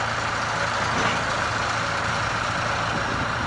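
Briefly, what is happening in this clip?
Brandt road-rail tie train backing slowly, with the low steady hum of its engine running and a faint, steady high-pitched tone over it.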